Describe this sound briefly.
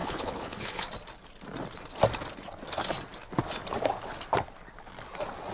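Horse saddle and harness tack being moved: metal fittings jangling and rattling in irregular bursts, with several dull knocks.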